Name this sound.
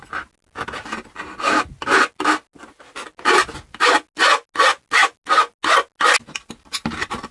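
hand file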